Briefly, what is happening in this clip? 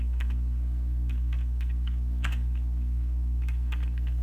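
Computer keyboard being typed on: irregular keystroke clicks in short runs, over a steady low electrical hum.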